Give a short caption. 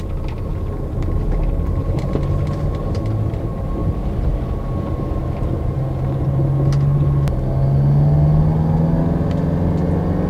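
Car engine running while driving.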